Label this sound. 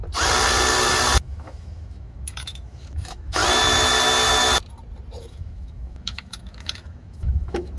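power tool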